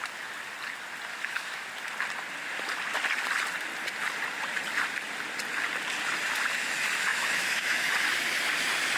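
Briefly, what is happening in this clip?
Rain pouring onto a flooded street: a steady rush of water with many small splashes and patters.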